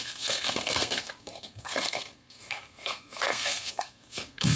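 Folded paper dollar bill crinkling as it is unfolded and handled, in irregular crackles and rustles, with a louder rustle near the end.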